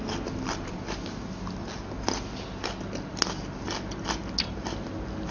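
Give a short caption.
Close-up mouth sounds of someone chewing crisp raw cucumber.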